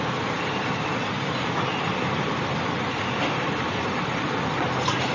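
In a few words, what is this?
background noise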